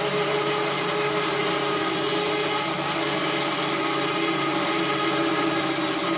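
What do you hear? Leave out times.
OX SB-800 portable band sawmill running, its band blade cutting lengthwise through a log with a steady mechanical drone and several steady tones.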